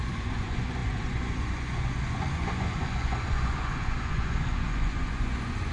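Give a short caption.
Motor vehicle running steadily, a continuous low rumble.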